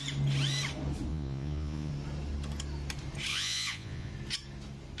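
Cordless impact wrench running on the CVT cover bolts of a Honda Scoopy, its motor whine rising and falling in two bursts, near the start and about three and a half seconds in, with a few sharp metal clicks after.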